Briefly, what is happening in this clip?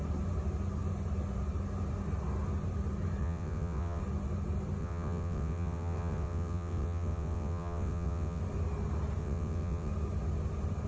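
Interior sound of a moving bus, First Wessex 32329.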